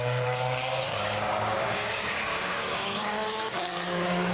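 Le Mans prototype race car engines running at speed past the trackside. The engine note is steady and shifts in pitch about a second in and again near the end.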